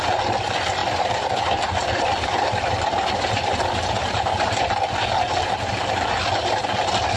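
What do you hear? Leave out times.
Fishing boat's engine running steadily at a constant pitch and level, a continuous drone.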